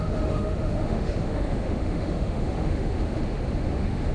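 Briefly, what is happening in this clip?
Steady low rumble of wind buffeting the microphone.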